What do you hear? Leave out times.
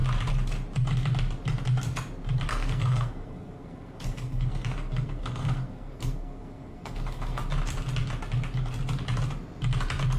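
Typing on a computer keyboard in bursts of keystrokes.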